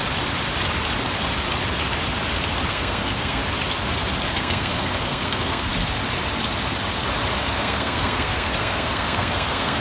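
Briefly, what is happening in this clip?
Torrential rain falling steadily on a street, lawns and parked cars: an even hiss flecked with many small ticks of drops.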